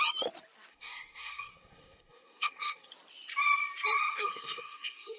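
Green pheasant calling: a series of short, loud, rasping calls, coming in quicker succession in the second half.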